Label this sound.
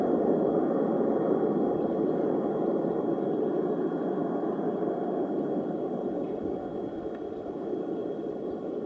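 freight train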